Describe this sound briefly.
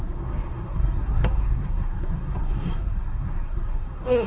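Low, steady rumble of a Honda Mobilio's engine and tyres heard from inside the cabin while driving slowly.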